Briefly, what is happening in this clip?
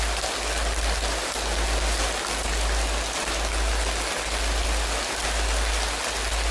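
Background soundscape of a guided meditation.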